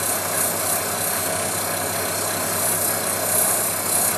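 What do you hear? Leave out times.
Opal stone rubbing against a running, water-fed 3000-grit flexi wheel on a lapidary machine, over the steady hum of its motor: the pre-polish stage before cerium oxide.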